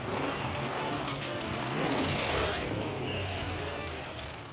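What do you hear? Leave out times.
A hot rod engine running, its pitch wavering up and down.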